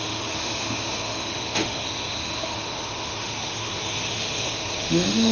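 Small electric motor and rotor blades of a toy RC helicopter running steadily, a high, even whine with a hiss over it. A single sharp click about one and a half seconds in.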